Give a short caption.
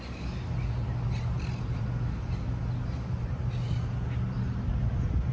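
Several short bird calls over a steady low rumble.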